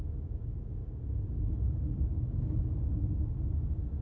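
Car driving along a rural road: a steady low rumble of tyres and engine heard from inside the cabin.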